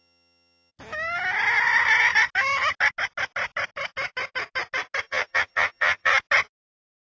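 Female junglefowl's mating call, the call a hen gives to draw in a cock: a drawn-out note rising in pitch, then a quick run of short clucks about five a second that stops abruptly.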